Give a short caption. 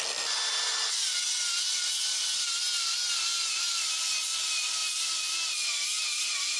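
Cordless angle grinder with a cut-off disc cutting through steel. It starts with a hissing grind.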